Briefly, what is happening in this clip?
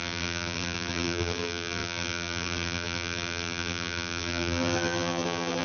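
Stihl TS 420 two-stroke cut-off saw cutting through patio pavers, its engine revving up and dropping back several times with long stretches at high speed in between.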